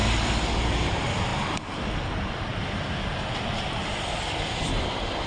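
Articulated lorries passing close by: a tractor unit's diesel engine going past with a deep low rumble and a brief high squeal at the very start, then, after a cut about one and a half seconds in, a Volvo FH lorry drives by with steady engine, tyre and wind noise.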